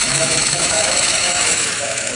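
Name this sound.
robot motor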